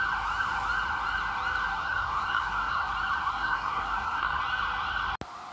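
An ambulance siren in its rapid yelp mode, sweeping up and down about three times a second over city traffic. About five seconds in it cuts off abruptly, leaving quieter street traffic noise.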